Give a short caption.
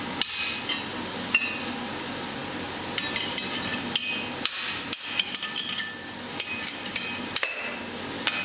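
Blacksmith's hammer striking hot steel on an anvil, in runs of quick blows with short pauses between. A steady rushing noise sits underneath.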